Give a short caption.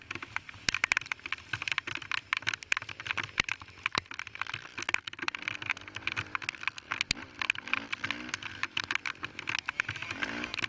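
Honda TRX450R quad's single-cylinder four-stroke engine running on a dirt trail.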